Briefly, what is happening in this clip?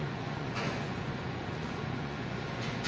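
Steady, even hum of commercial bakery machinery and ventilation, with a few faint brief scrapes from the hand work at the steel table.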